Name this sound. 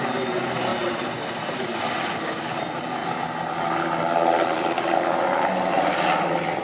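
helicopter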